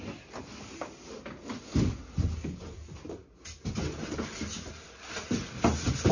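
Cardboard TV box and polystyrene foam packing being handled and pulled apart: rustling, scraping and knocks, with a few dull thumps about one and a half seconds in and again near the end.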